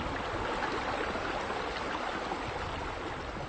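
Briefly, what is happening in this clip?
Rushing water.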